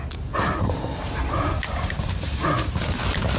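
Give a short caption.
A dog whining, several short cries that fall in pitch, faint against the open field.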